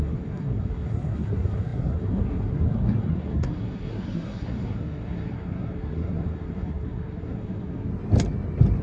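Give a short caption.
Steady low rumble of a car's engine and road noise heard from inside the cabin.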